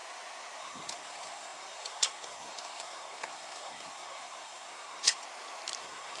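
Wooden toy train pushed by hand along a wooden track: scattered light clicks and knocks from the wooden wheels and cars, two sharper clicks about two and five seconds in, over a steady background hiss.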